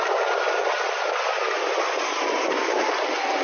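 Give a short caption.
Manhattan street ambience: a steady hiss of traffic, with a faint siren slowly wailing up and down in pitch.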